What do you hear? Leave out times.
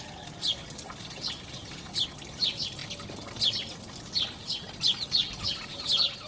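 House sparrows chirping continuously, a rapid scatter of short high chirps.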